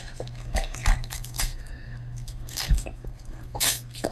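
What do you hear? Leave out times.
A person eating seafood-boil food close to the microphone: irregular crunches, bites and chewing.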